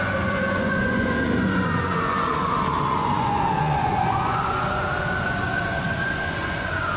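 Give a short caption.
Traffic noise from a passing car.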